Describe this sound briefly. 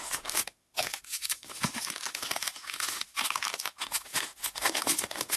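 Hands handling a plastic keychain charm and clear plastic packaging bags.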